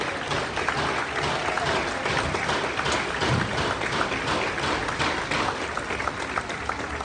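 A crowd applauding, the clapping gradually thinning and growing quieter.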